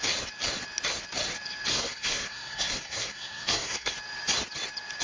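Band saw running with a steady whine while ripping thin wooden strips along its fence, the cut rasping in an even rhythm of about three strokes a second.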